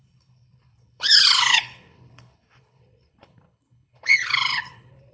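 Alexandrine parakeet giving two loud, harsh squawks, each about half a second long and about three seconds apart.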